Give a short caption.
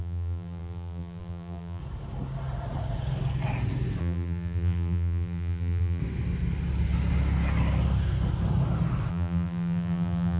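Motor vehicles passing by.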